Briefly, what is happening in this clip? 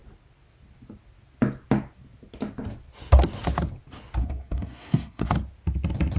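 Typing on a computer keyboard.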